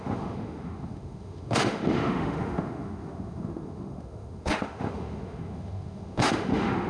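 60-gram canister firework shells being fired: a sharp launch thump, then the shell bursting in the air with a loud bang and a fading echo and crackle about a second and three quarters later, twice over.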